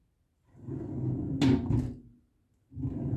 Sound effects > Objects / House appliances
DRWRMetl-Samsung Galaxy Smartphone File Cabinet, Slide Open, Close Nicholas Judy TDC
A file cabinet sliding opening and closing.